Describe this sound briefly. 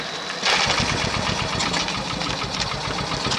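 Freshly rebuilt single-cylinder 500 racing motorcycle engine being push-started for its first run after a rebuild.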